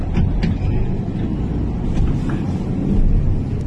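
Steady low rumble of fire engines running, with a few faint cracks.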